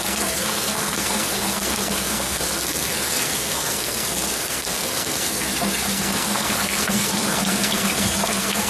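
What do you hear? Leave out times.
Heavy rain falling, a steady hiss of water with many small drops pattering, over a steady low hum.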